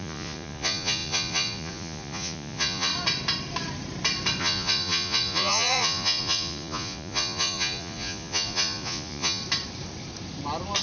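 Metal spatula rapidly chopping and scraping on a flat steel griddle (tawa), clattering in quick bursts of ringing strikes as it mashes egg and shami kabab ghotala. A low sizzle of frying runs underneath.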